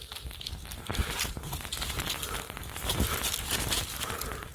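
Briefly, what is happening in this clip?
Dry twigs, conifer needles and dead leaves crackling and rustling in irregular handfuls as a hand rummages through forest-floor litter close to the microphone.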